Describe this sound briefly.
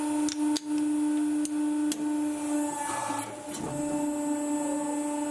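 Hydraulic press's pump running with a steady hum throughout. A few sharp clicks.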